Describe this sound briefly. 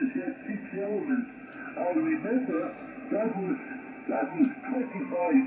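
Single-sideband voice from an amateur station on the 10 m band, heard through the transceiver's speaker: continuous speech, narrow and telephone-like with nothing above the speech range, over a light hiss.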